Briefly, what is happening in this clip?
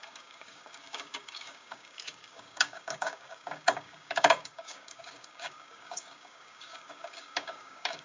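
Irregular small clicks and scrapes of hand wiring: a wire being worked into a relay board's screw terminal and a small screwdriver tightening the terminal screw.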